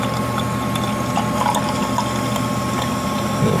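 A carbonated orange drink pouring in a steady stream from a can into a glass, fizzing as the glass fills.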